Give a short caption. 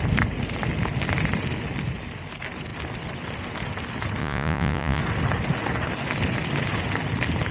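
Wind buffeting the microphone while crunching along a gravel track: a rough, uneven rumble with scattered sharp clicks of grit and stones.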